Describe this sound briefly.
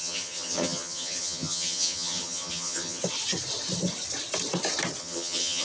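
Irregular metal clicks and clinks of a wrench and nuts being handled on an engine, over a steady hiss.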